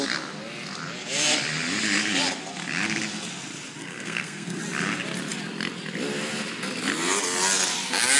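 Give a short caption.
Dirt bike engines revving hard during an endurocross race, the pitch climbing again and again as the bikes accelerate and dropping back between runs, over a steady hiss of engine and track noise.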